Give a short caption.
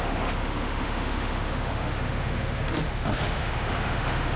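Semi truck's diesel engine idling steadily, a low even rumble heard inside the cab.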